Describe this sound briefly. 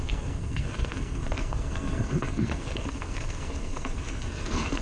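Mountain bike rolling fast over a dirt and gravel trail: tyres crunching on loose stones, with irregular clicks and rattles from the bike, over a steady low wind rumble.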